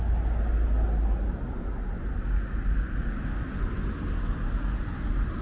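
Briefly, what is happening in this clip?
Street ambience: road traffic running steadily, with a strong, fluttering low rumble underneath.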